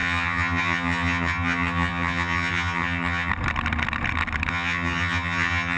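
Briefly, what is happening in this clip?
ATV engine running as the quad is ridden along a trail, its pitch rising and falling repeatedly with the throttle.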